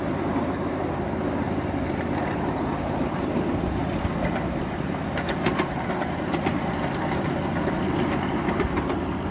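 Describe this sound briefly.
Miniature trains running on a model railway layout: a steady rolling and motor noise with a low hum and a few faint clicks.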